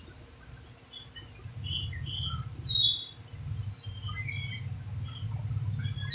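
Crickets and other insects chirping in a steady high chorus, with scattered short chirps and two louder high chirps, one about halfway through and one near the end, over a low hum.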